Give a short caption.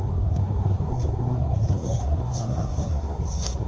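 Short, faint scraping strokes of a metal palette knife working oil paint on canvas, over a steady low rumble.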